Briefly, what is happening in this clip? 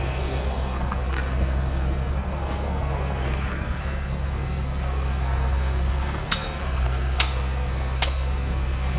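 Heavy diesel engine of earthmoving machinery running steadily with a deep drone.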